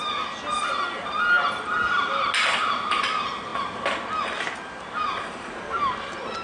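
Birds calling with many short, repeated calls, some dropping in pitch, over several sharp clicks or knocks, the loudest about two seconds in.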